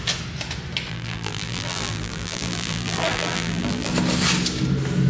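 Scattered rustles and light knocks of hands working inside a cardboard shipping box, brushing against its paper-wrapped contents.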